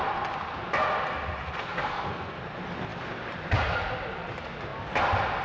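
Ice hockey pucks and sticks knocking against the boards and ice during warm-up, four sharp hits that echo through the arena over a steady background din.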